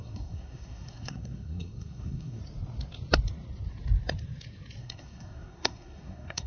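Wood campfire crackling, with sharp pops of burning wood coming irregularly about once a second over a steady low rumble.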